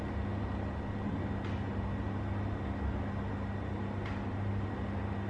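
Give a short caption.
Steady low hum of background room noise, with a faint steady high tone and a few faint, scattered clicks.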